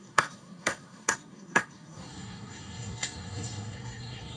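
A cleaver chopping a raw chicken on a wooden block: five sharp chops, about two a second, that stop about two seconds in.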